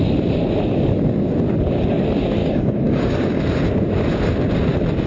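Strong wind buffeting the camera's microphone in a 20–30 knot breeze, a loud steady low rumble.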